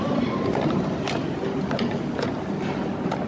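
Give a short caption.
Scattered sharp clicks and knocks of hard plastic and metal sprayer parts being handled and fitted by hand, about five in all.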